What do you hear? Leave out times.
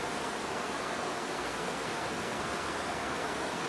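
Conveyor car wash at work: water spray and spinning cloth wash brushes sweeping over a car, a steady rushing wash of noise with a faint steady machine hum underneath.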